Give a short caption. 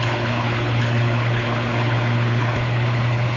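Electric fans and an air cooler running: a steady whir of moving air over a low, constant motor hum.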